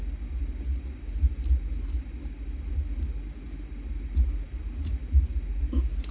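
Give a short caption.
Paper handling on a cutting mat: hands pressing a small number piece onto a paper tag and shifting paper pieces, with faint scattered taps over a steady low rumble.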